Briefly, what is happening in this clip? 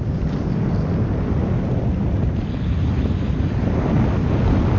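Wind buffeting an action camera's microphone on a fast downhill run on snow, a steady rumbling rush that grows louder as the speed builds.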